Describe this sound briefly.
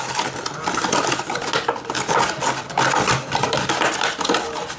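Cardboard and plastic packaging of an OtterBox Defender phone-case box being handled and opened, the inner cardboard sleeve slid out: an uneven run of crinkles, scrapes and clicks.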